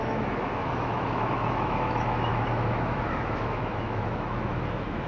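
Steady street traffic noise: the running hum of passing vehicles.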